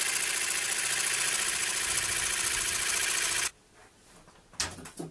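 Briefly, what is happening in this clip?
DeWalt jigsaw cutting through a 4 mm acrylic (plexiglass) sheet, a loud steady saw noise.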